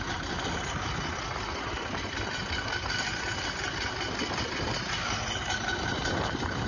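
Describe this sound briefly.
Massey Ferguson 135 tractor's three-cylinder Perkins diesel running steadily under way, heard from the driver's seat.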